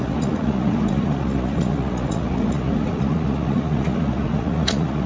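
A steady low hum with a few faint, light ticks as a curling iron is worked through hair, the loudest tick about four and a half seconds in.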